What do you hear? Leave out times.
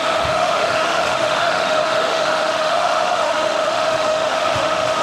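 Steady arena crowd noise during live basketball play.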